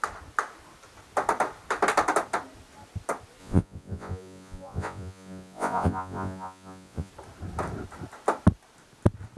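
Paintball markers firing, heard from inside a wooden bunker: scattered single shots and several quick strings of shots, about one and a half, five and a half and seven and a half seconds in.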